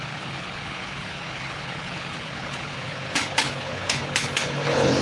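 Steady low hum, then about three seconds in a quick run of five sharp metallic clicks from a hand tool working on the rim of a truck clutch disc's riveted friction lining.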